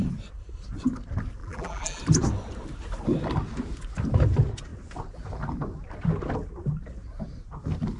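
Water lapping and slapping irregularly against a small boat's hull, loudest twice, about two and four seconds in.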